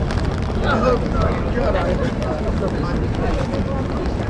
santa on corner
santas show ends...